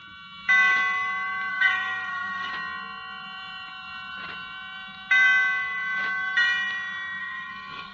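Chimes struck slowly, about six strokes spread over several seconds, each note ringing and fading away, over the faint hiss of an old radio recording.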